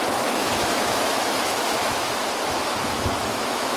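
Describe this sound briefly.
Heavy surf from a tropical storm, waves breaking and washing over the shore in a steady roar of water and wind.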